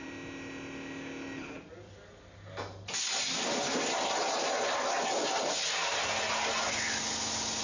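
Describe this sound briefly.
Torchmate 4x4 CNC plasma table's plasma torch.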